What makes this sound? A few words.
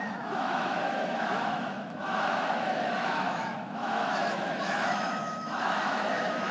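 crowd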